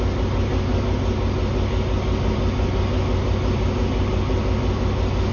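Diesel train engine running steadily, a low even drone with a constant hum.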